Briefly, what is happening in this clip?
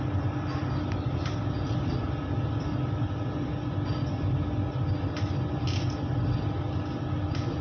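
A Vande Bharat electric train set running, heard from inside its driving cab. A steady hum and whine of several tones sits over a low rumble.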